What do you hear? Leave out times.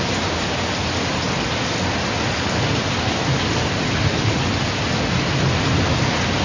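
Steady heavy rain falling on surfaces.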